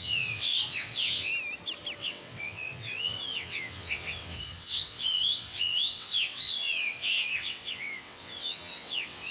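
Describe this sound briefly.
Oriental magpie-robin singing.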